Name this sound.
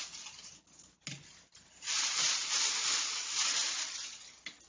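bag rustling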